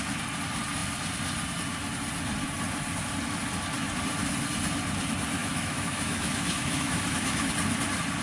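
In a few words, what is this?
combine harvester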